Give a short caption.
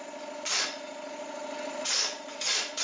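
Impact wrench hammering in a string of short bursts on the roll-bar bolts.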